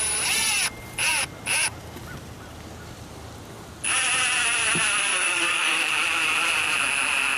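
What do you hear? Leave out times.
Cordless impact driver driving screws into the wooden 2x4 rails of a hive stand.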